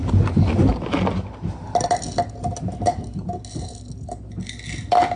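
Small hard objects clicking and clinking as they are handled, with light rustling; the loudest knock comes near the end.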